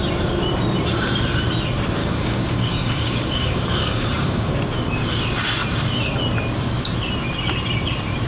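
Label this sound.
CO2 tire inflator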